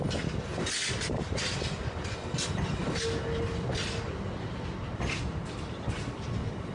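Empty bogie coal hopper wagons rolling slowly past, wheels rumbling on the track with irregular clanks and rattles and sharp high metallic squeaks. A short steady squeal sounds a little after three seconds in.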